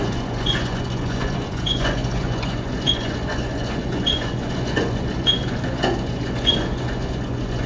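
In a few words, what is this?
metronome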